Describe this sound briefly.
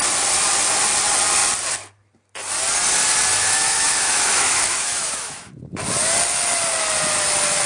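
Dolmar electric chainsaw cutting into a beech trunk: the motor's whine and the chain tearing through the wood.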